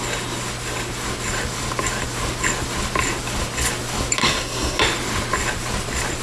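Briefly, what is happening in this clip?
A pocket-watch screw head being worked back and forth on the oxide-charged lap of an old screw head polishing machine.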